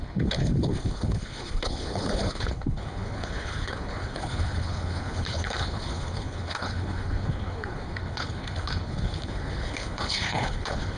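Skateboard wheels rolling on concrete, with a string of sharp clacks as the board pops, lands and hits a concrete ledge.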